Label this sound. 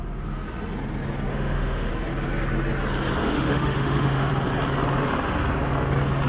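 car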